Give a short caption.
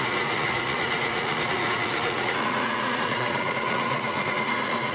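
Electric countertop blender running steadily at speed, blending a carrot and fruit mix into juice.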